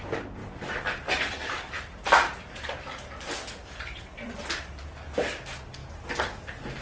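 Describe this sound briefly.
Footsteps, scuffs and knocks of a person moving about and handling things, irregular and uneven.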